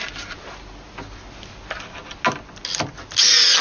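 A few sharp clicks and knocks of tool handling, then about three-quarters of a second in from the end a cordless Makita 18V impact driver running loudly as it drives a screw into a wooden board, stopping suddenly.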